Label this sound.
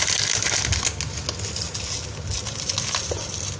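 plastic packet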